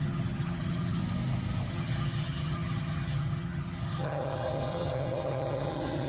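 CSX diesel freight locomotive approaching with a steady low rumble, then its air horn sounds a long chord about four seconds in, still holding near the end.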